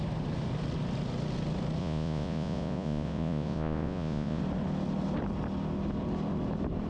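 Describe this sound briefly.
Motorcycle engine running steadily while riding, its pitch drifting a little, with heavy wind noise on the microphone.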